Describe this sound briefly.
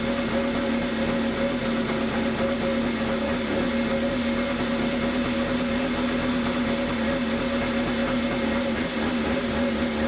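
1987 Kawasaki X2 jet ski's two-stroke engine running at a steady speed on a stand out of the water, fed cooling water from a garden hose. Its pitch holds steady throughout.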